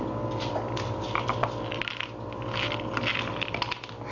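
English bulldog puppies moving about on a wooden floor and a blanket: irregular clusters of short clicks and scuffles from their claws and paws, in two bunches.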